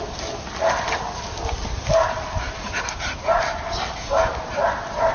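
A dog giving short, high cries that repeat about every half second to a second.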